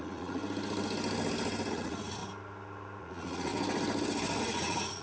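A hook tool cutting into the end grain of a spinning wooden cup on a lathe, hollowing downward toward a flat bottom: two long scraping cuts with a short pause just past the middle. The lathe motor hums steadily underneath.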